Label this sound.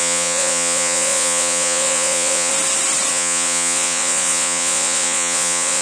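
air pump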